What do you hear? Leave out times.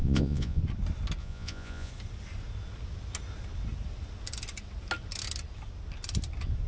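Torque wrench ratcheting and clicking on the water pump bolts of a GM LS-style engine as they are brought to 11 foot-pounds: scattered sharp metal clicks.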